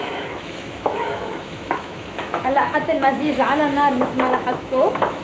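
Chopped vegetables sizzling in a hot frying pan while being stirred and tossed, with scrapes and knocks of the utensil against the pan, busier in the second half.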